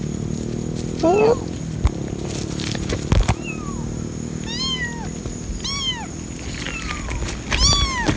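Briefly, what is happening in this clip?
A young kitten meowing over and over, about nine short high-pitched mews that each rise and fall in pitch.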